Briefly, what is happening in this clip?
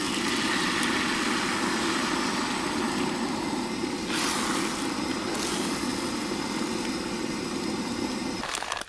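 Coleman propane camp stove burner running with a steady low roar.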